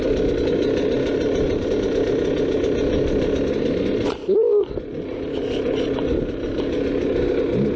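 Dirt bike engine running under steady throttle on a trail, with a sudden sharp rev about four seconds in. Near the end the engine drops toward idle with quick throttle blips, the pitch rising and falling.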